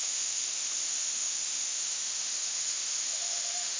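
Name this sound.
waterfall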